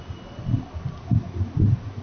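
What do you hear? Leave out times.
Irregular clicks and light thumps of a computer mouse and keyboard as the presenter works through screens on the computer.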